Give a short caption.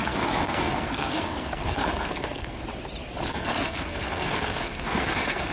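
Woven plastic rice sack rustling and crinkling as it is handled and lifted.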